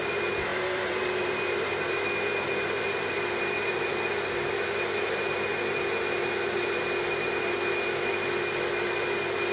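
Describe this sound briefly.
HVLP turbine paint sprayer running steadily: a continuous whine and rush of air like a vacuum cleaner, feeding a cup-topped spray gun that is spraying undercoat. A higher whine cuts in and out several times, and the pitch dips slightly now and then.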